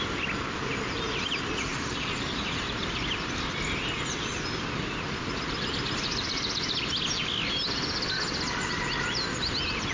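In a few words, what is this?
birds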